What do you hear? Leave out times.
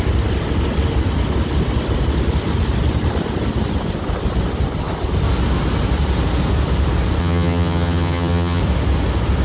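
Steady low rumble and roar of a semi-truck cab burning, mixed with wind noise on the microphone.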